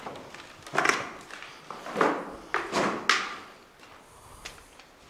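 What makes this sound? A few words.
thumps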